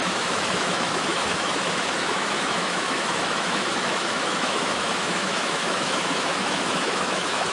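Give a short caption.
Small tiered waterfall on a mountain stream.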